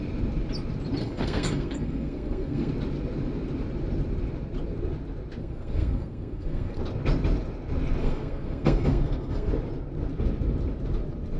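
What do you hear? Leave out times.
V3A tram running along the track.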